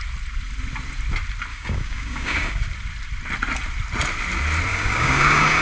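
Suzuki Jimny Sierra (JB74)'s 1.5-litre four-cylinder petrol engine pulling under load up a steep muddy bank, rising in pitch from about halfway through, with scattered clicks.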